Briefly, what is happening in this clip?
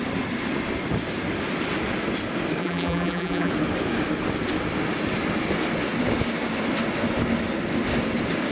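A train rolling along the track: a steady rumble of wheels on rail with a faint low hum and a couple of sharp clicks.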